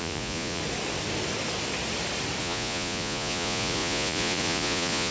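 Steady hiss of a storm, growing slightly louder near the end.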